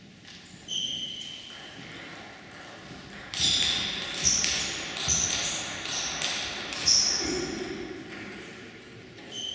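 Table tennis ball bouncing on hard surfaces between points, each bounce a sharp knock with a short high ping. There is one bounce about half a second in, a quick run of bounces in the middle and another near the end.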